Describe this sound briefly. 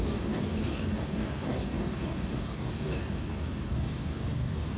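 Freight train of boxcars and refrigerated cars rolling past, its wheels clicking over the rail joints above a steady low rumble.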